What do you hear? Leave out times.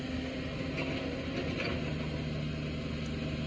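Caterpillar 320 hydraulic excavator's diesel engine running as it digs, its tone shifting as the hydraulics take load.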